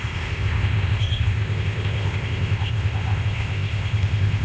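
A light dump truck's diesel engine running and powering the tipper while the bed is raised to dump a load of soil. Its pitch rises a little in the first second, then holds as a steady low hum.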